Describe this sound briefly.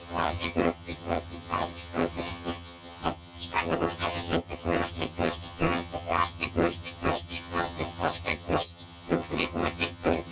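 Close-mic biting and chewing of a paste-coated stick of eating chalk: a dense, continuous run of crisp crunches.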